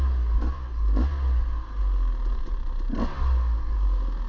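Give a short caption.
Dirt bike engine revving up and down as it is ridden hard along a muddy trail, with frequent clattering knocks as the bike bangs through ruts.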